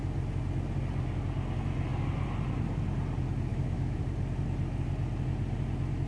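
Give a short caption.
Audi Q7's engine idling, heard from inside the cabin: a steady low drone with a fast, even ticking in it. The owner asks whether this ticking from the engine is normal.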